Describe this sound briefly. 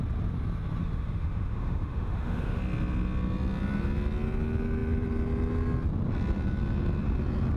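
Honda VFR800's 800 cc 90° V4 engine pulling hard under heavy throttle. Its pitch climbs and drops back at each gear change, several times over. A steady low rush of wind runs underneath.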